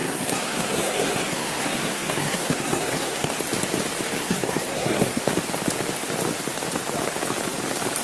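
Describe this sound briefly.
Steady rain falling on a wet road, with close drops tapping on an umbrella overhead.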